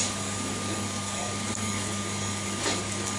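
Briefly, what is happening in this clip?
F11 key on an LG laptop keyboard being tapped repeatedly during boot to call up the recovery.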